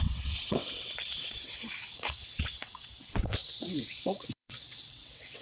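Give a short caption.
Mostly quiet.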